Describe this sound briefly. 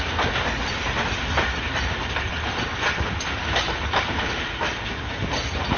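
Passenger train running along the track.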